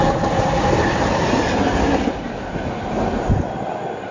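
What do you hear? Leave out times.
A train passing through at speed.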